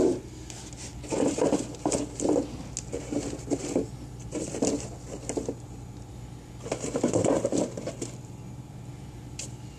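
Thin plastic flower pot being handled and shifted about on spread newspaper: several short bursts of crinkling, rustling and light tapping, then one small click near the end.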